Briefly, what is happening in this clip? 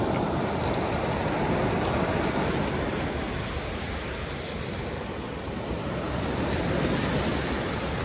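Sea waves breaking and washing onto the beach.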